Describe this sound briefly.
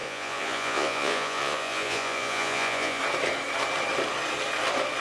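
Electric hand mixer running steadily, its beaters creaming butter with white and brown sugar in a mixing bowl.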